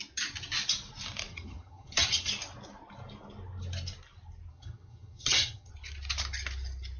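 Flat metal pry tool working a glued metal plate off the back of a MacBook Pro trackpad: a string of small cracks and clicks as the adhesive gives, with two louder sharp snaps, about two seconds in and about five and a half seconds in.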